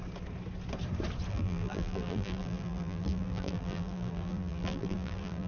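A crab net being hauled up by hand from a kayak: scattered knocks, rustles and drips as the rope comes in against the hull, over a steady low rumble.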